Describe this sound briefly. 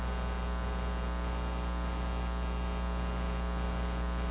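Steady low electrical mains hum with a faint buzz, unchanging throughout.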